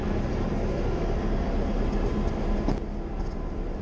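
Diesel locomotive's engine idling: a steady low rumble with a constant hum.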